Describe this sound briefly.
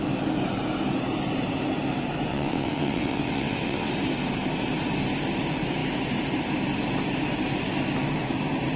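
JCB 3DX backhoe loader's diesel engine running steadily as the backhoe digs into a soil pile.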